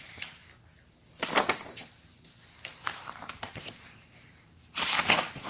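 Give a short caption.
Paper rustling as workbook pages are handled and turned, in short irregular bursts.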